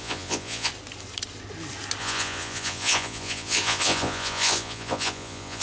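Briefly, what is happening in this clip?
Scattered handling clicks and knocks.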